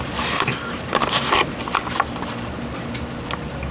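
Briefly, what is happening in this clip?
Handling noise as the camera is moved and set in position.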